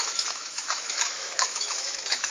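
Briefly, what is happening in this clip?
Hooves of a group of ridden mules and horses clip-clopping on a wet paved street, many hoofbeats overlapping.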